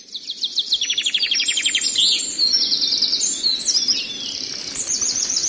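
Small birds singing, several overlapping songs made of quick runs of repeated high chirps and trills.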